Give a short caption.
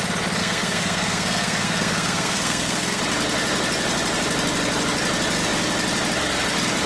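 Kohler CV15S single-cylinder engine on a riding mower running just after starting on a newly fitted carburetor.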